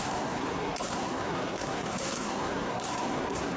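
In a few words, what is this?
footsteps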